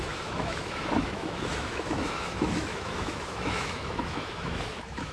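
Water rushing and splashing along a fishing kayak's hull as it moves at speed, with wind buffeting the microphone.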